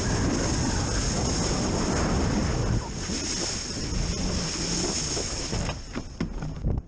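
Wind buffeting the action-camera microphone over water spraying and hissing off a wakeboard as it is towed across the lake. About five and a half seconds in, the spray noise drops away and a few sharp knocks follow as the board rides up onto a ramp.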